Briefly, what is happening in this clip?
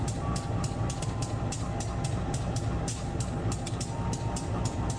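Passenger train with its diesel locomotive moving through a station.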